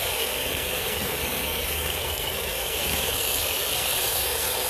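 Garden-hose foam gun spraying thick car-wash foam onto a car: a steady, continuous hiss of spray with a low rumble underneath.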